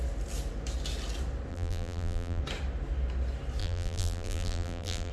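Velcro straps of a trolley bag being wrapped and pressed around the frame's lower bar: a few short, scattered rasps and fabric rustles, over a steady low hum.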